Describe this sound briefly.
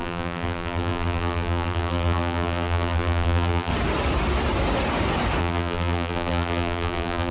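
Outdoor city street noise.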